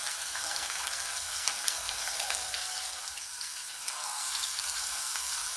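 Hot oil sizzling steadily around whole flour-dusted snapper shallow-frying in a pan, with fine crackles throughout.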